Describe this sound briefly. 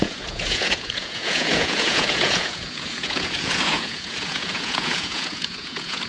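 Dry forest leaf litter rustling and crunching in irregular bursts as it is trampled or raked through, with a few sharp snaps of twigs.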